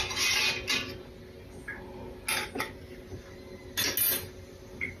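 Light kitchen handling noises at a stainless steel pot: a brief rustle at the start, two light clicks a little past halfway, then a short clatter about three and a half seconds in.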